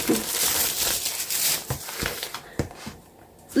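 Clear plastic wrap on a vinyl LP crinkling and tearing as it is pulled open by hand, dying away after about two and a half seconds.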